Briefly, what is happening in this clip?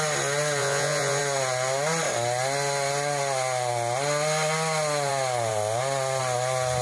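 Two-stroke petrol chainsaw running at high revs and cutting into a tree trunk, its pitch sagging and recovering under load.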